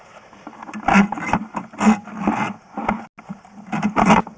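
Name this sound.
sewer camera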